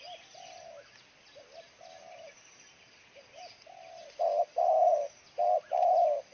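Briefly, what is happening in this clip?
Spotted dove giving its rapid, excited cooing.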